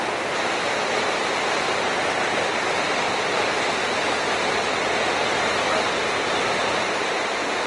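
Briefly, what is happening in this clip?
Steady rushing of flowing water, an even hiss that holds level throughout.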